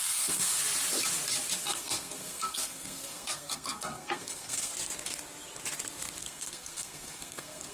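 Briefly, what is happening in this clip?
Green beans, quail eggs and meatballs sizzling as they are stir-fried in a metal wok, the metal spatula scraping and clinking against the pan in repeated strokes.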